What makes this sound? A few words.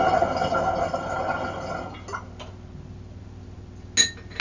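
bubbler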